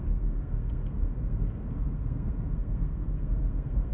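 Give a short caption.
A Toyota Auris Hybrid driving, heard from inside the cabin: a steady low rumble of the car on the road.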